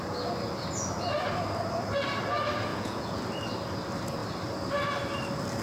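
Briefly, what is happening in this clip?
Tropical forest ambience: a steady high insect drone throughout, with several bouts of quick repeated animal calls and a couple of short falling chirps.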